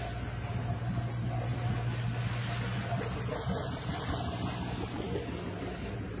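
Boat's engine running with a steady low hum, strongest in the first few seconds, over a wash of water noise.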